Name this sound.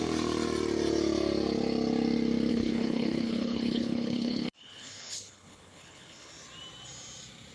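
road traffic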